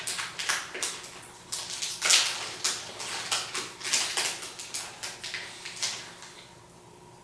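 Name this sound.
clicks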